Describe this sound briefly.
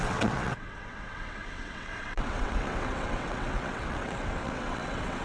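Outdoor road traffic noise.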